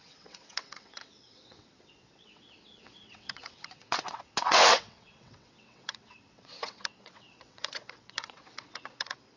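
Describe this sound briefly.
Tek Recon toy blaster firing.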